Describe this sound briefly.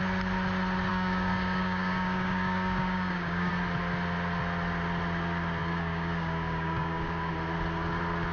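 Small youth ATV engine running at high, steady revs, heard close up from the quad itself over a constant rush of noise.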